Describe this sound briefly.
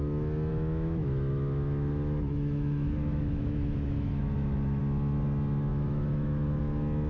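Suzuki SV650 race bike's V-twin engine at full racing pace, heard from on board.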